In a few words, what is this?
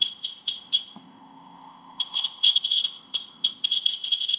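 Geiger counter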